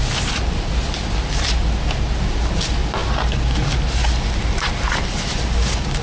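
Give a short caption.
Hands handling a folding cardboard mini-LP CD sleeve: scattered light clicks, taps and brief rustles of card and paper, over a faint low hum.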